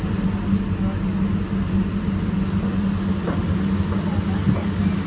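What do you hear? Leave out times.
The passenger ferry Île de Vacances Premier's engines running, a steady low drone heard on the open deck by the exhaust stacks.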